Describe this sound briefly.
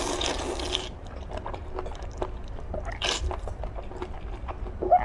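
A person slurping thick, sauce-coated spicy instant noodles off chopsticks.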